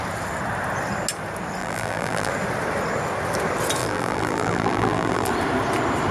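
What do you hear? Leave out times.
Small wood fire crackling under a pot.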